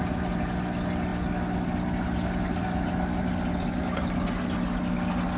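Aquarium filter running: a faint, steady low hum with water trickling.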